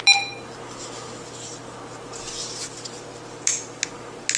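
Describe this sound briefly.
Baofeng UV-3R handheld radio giving short, high key beeps as its buttons are pressed: six single beeps at uneven intervals.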